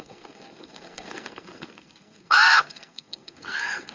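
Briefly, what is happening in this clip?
Common ravens calling with harsh caws while squabbling on the ground.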